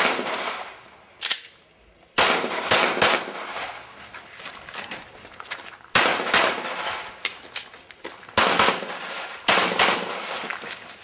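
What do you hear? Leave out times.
Pistol shots fired through a practical-shooting course of fire. The sharp reports each have a short echo and come mostly in quick pairs or threes.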